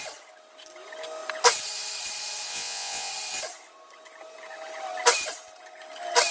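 Makita sliding miter saw chopping short pieces off a small wood blank set against a stop block. There is a run of brief cutting bursts, with one longer stretch of about two seconds of the blade cutting in the middle.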